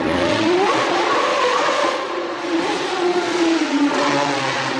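Sauber C32 Formula 1 car's Ferrari Type 056 2.4-litre naturally aspirated V8 running through a slow corner: the revs climb about half a second in, fall away over the next couple of seconds, then pick up again near the end.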